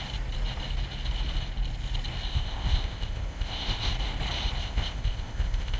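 Small motorboat underway: wind buffets the microphone over a steady low engine hum and the rush of water.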